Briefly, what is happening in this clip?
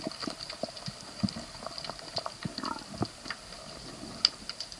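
Underwater ambience heard through a camera housing: a dense, irregular crackle of short clicks and knocks, over a faint steady high tone.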